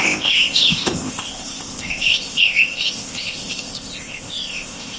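Birds chirping over a faint hiss: short, quick calls that come in clusters, in a recording played sped up, so faster and higher than natural.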